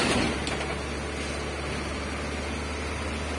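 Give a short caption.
Steady engine and road noise heard from inside a moving vehicle.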